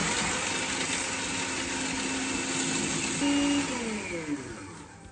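Electric food processor running, its blade chopping green chillies, coriander, ginger, garlic and dried red chillies fine. About four seconds in it is switched off, and its whine falls away as the blade spins down.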